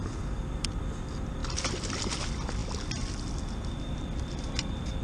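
Water splashing and sloshing as a hooked speckled trout is scooped up in a landing net beside a kayak, loudest about one and a half seconds in, over a steady wind rumble on the microphone.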